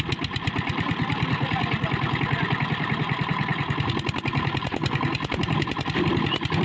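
Single-cylinder diesel engine of a two-wheel power tiller running steadily, with a fast, even chugging.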